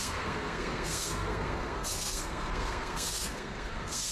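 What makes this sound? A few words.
broom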